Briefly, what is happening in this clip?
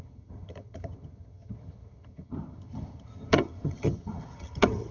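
Irregular knocks, taps and rubbing as a white PVC drain fitting is handled and worked onto the drain stub inside a wooden sink cabinet.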